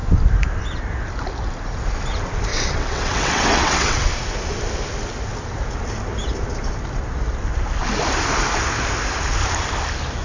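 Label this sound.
ocean waves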